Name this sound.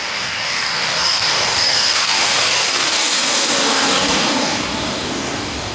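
jet engine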